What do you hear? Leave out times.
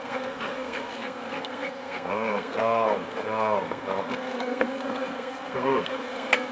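Western honeybees buzzing steadily around an open hive.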